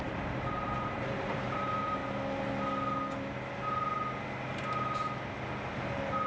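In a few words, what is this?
reversing alarm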